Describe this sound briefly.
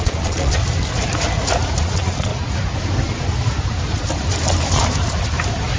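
Shiba Inu puppy's paws crunching on gravel as it runs: a faint patter of small scattered ticks, thickest in two stretches, over a steady low rumble.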